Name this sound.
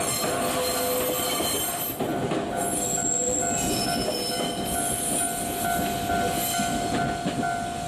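level crossing bell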